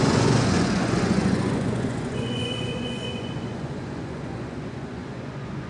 Santiago de Cuba, calle Aguilera, traffic
10 December 2003, 17:20